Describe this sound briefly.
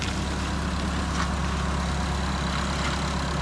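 Farm tractor engine running steadily at low revs while it tows a boat trailer, a low even hum.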